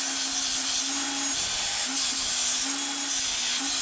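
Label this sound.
disc sander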